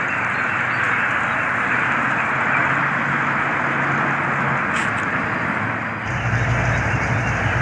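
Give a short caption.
Car engine running steadily.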